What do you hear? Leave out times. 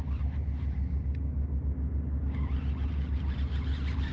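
A motor running steadily with a low drone, with intermittent rustling and scraping noises over it.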